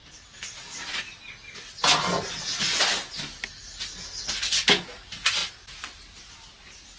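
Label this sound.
bird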